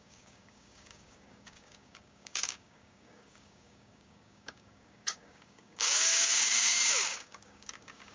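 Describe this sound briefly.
Cordless drill/driver backing screws out of a radio's front panel.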